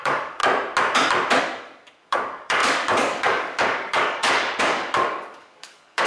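Wooden mallet striking the handle of a wood-carving chisel as it cuts into a branch: quick, even knocks, about four a second, in three runs with two short pauses.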